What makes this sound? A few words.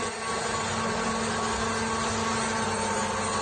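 baler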